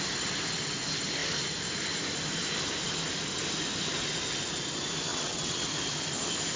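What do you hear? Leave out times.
Twin-engine F/A-18 Hornet jets taxiing past one after another, their turbofan engines giving a high whine that wavers up and down in pitch over a steady rush of jet noise.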